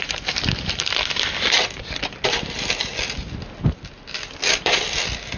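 Plastic bags and postal packaging crinkling and rustling as they are handled, in irregular bursts, loudest about a second in and again around four seconds in.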